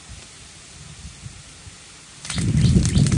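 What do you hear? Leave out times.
A few scattered faint clicks.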